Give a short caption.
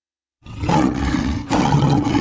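Lions calling.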